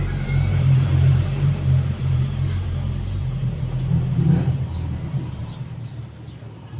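Low rumble of a motor vehicle's engine running nearby, swelling and easing, fading somewhat near the end.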